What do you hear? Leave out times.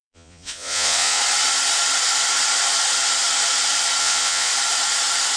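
Hand-held electric hair dryer blowing at full power: a steady rush of air with a constant whine.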